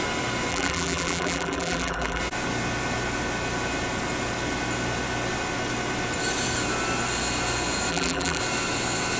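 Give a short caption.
Motor-driven bellows drive of a MAT 253 isotope-ratio mass spectrometer running during bellows calibration, over a steady machine hum with several fixed whining tones.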